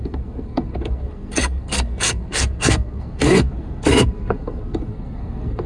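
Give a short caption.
DeWALT 20V MAX brushless cordless drill/driver run in short trigger bursts, backing out the screws that hold the lower dash panel.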